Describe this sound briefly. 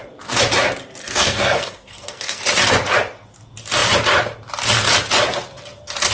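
Kitchen knife chopping fresh spinach on a plastic cutting board.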